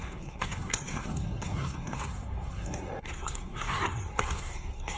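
Hand mixing raw chicken pieces with a flour and spice coating in a plastic bowl: soft wet squishes and small irregular clicks, over a low steady hum.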